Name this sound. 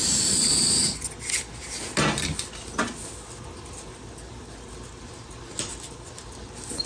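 heat gun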